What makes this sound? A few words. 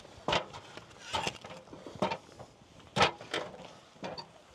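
footsteps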